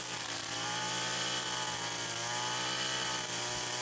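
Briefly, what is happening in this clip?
Echo two-stroke string trimmer running and cutting overgrown grass, its engine pitch rising and falling as the throttle is worked.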